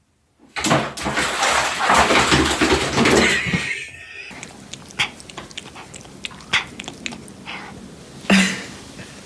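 A loud rough noise for about three and a half seconds, then a cat licking and chewing a plastic bag: a run of small wet mouth clicks and plastic crinkles, with a few sharper clicks and rustles.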